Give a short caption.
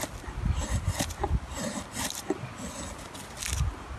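Marbles 700DB double-bit hatchet blade shaving curls off a dry stick to make a feather stick.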